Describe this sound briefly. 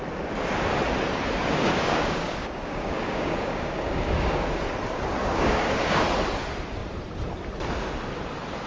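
Small waves washing onto a sandy beach.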